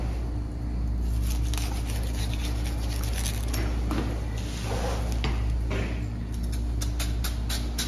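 A long tuna knife cutting and scraping through raw bluefin tuna flesh along the rib bones, giving a run of small clicks and wet squishes that come thicker in the second half. A steady low hum runs beneath.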